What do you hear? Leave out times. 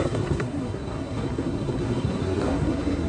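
Motorcycle running at low speed on a rough road: steady engine and road noise with a few short knocks.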